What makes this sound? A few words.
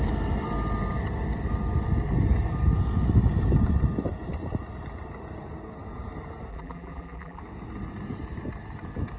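construction machinery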